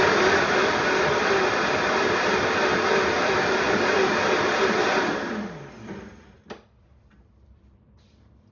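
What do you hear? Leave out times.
Countertop blender grinding pistachios into a liquid dressing. A few knocks and clicks from handling the jar and lid come first.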